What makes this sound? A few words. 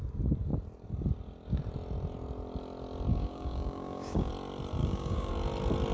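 vehicle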